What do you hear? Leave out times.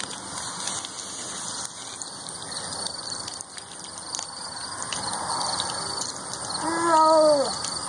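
Water from a garden hose pattering and splashing on concrete.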